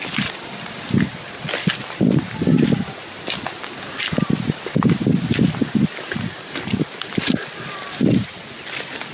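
Footsteps walking through long grass and leaf litter: an irregular run of soft steps and rustles, about one or two a second.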